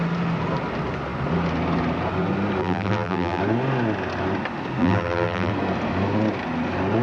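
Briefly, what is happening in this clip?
Nissan Patrol's engine heard from inside the cab while driving off-road through snow. Engine speed rises and falls repeatedly.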